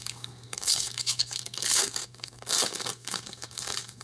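Foil wrapper of a Topps Star Wars Galactic Files trading card pack being torn open and crinkled by hand. There are three loud rips, about a second apart, with smaller crinkles between them.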